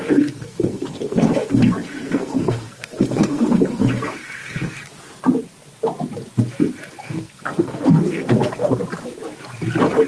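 Small waves slapping and lapping irregularly against the hull of a drifting boat.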